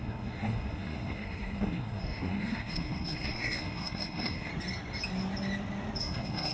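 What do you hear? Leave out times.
PKP SM48 (Soviet-built TEM2) diesel shunting locomotive running light.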